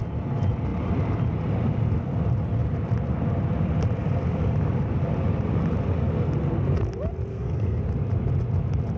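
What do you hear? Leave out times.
Steady road noise from riding in an open vehicle: an engine running with heavy wind rumble on the phone's microphone.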